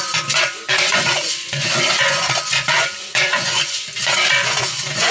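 A long metal spatula scraping and stirring spice seeds around the bottom of a large aluminium cooking pot, with a light sizzle as the seeds fry. The scrapes come again and again across the metal.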